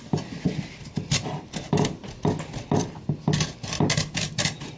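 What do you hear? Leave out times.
Raw sweet potato being slid back and forth over the steel blade of a mandoline slicer.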